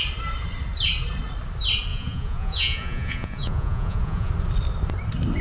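A bird calling, five short high notes that each fall in pitch, about one a second, stopping about four seconds in, over a steady low background hum.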